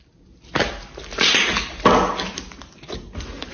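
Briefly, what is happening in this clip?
Thick green slime being squeezed, stretched and pressed by hand: sticky, wet squishing and crackling.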